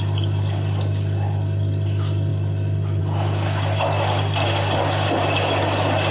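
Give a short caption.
Front-loading washing machine filling: water pours and splashes into the drum onto sudsy laundry, over a steady low hum.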